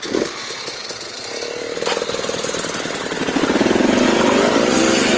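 Off-road trail motorcycle engine starting abruptly and running, its revs rising and wavering up and down in the second half.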